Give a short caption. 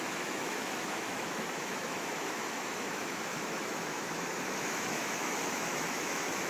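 River rapids.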